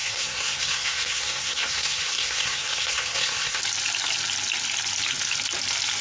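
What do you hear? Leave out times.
Food deep-frying in a pot of hot oil: a steady crackling sizzle.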